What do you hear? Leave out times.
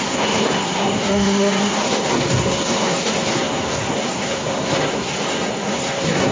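Interlocking brick-making machine running.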